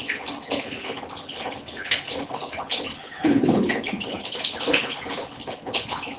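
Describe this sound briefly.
Water running and splashing steadily from the outlet pipe of an electric geyser (water heater), now flowing freely after the pipe has been cleared of dirt.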